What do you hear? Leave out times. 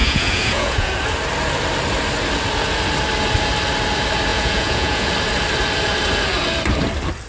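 Cordless drill with a step drill bit boring a 12 mm hole through the sheet metal of a car's front guard.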